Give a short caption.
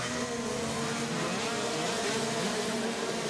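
Several 125 cc two-stroke racing kart engines running together, their pitches rising and falling as the karts brake and accelerate through a corner and pass close by.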